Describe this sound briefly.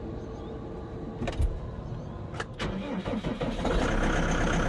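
New Holland Powerstar 120 tractor's diesel engine being started from cold: a knock and a couple of clicks, a short spell of cranking.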